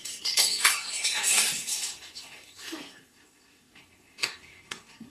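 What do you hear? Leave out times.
Stainless-steel bowls and plates clinking and clattering against each other.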